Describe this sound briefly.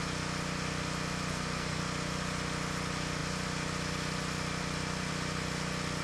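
Pressure washer's engine running steadily.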